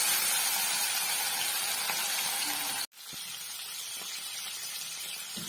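Pieces of rohu fish frying in hot oil in a kadai: a loud, steady sizzle that eases slightly. About two and a half seconds in it breaks off abruptly and picks up again, quieter.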